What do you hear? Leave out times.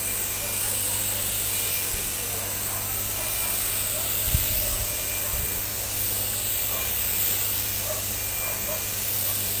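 Compressed-air paint spray gun hissing steadily as it sprays paint, with the steady low hum of the compressor motor underneath.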